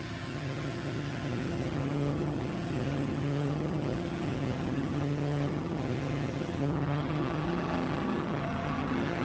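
2020 Shelby GT500's supercharged 5.2-litre V8 making a dyno pull. It starts on a deep low note, then its pitch climbs steadily as engine speed rises.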